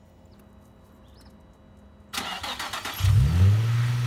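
Car engine being started: after about two quiet seconds the starter motor cranks briefly, and a little after three seconds in the engine catches and settles into a steady fast idle.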